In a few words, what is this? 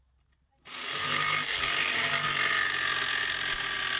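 jigsaw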